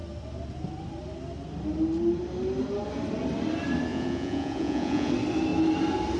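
London Underground 1996 Stock Jubilee line train pulling out of the station. Its traction motors whine in several tones that rise steadily in pitch as it accelerates, growing louder from about two seconds in.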